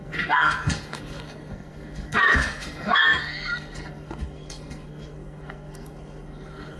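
A dog barking three times in short, sharp barks, the first about half a second in and two more close together near the middle.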